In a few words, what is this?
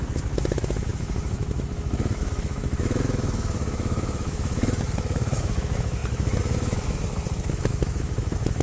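motorcycle engine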